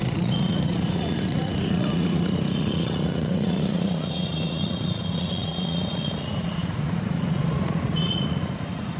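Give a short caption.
Busy city road traffic: a steady mix of motorcycle, auto-rickshaw and car engines.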